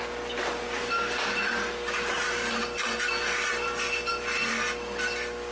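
Chalk rubbing against the turning surface of an ambrosia maple vessel on a lathe as rings are drawn around it: a series of faint, irregular scratchy strokes over a steady faint hum.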